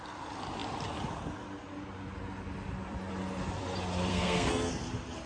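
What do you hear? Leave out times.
A motor vehicle passes close by in street traffic.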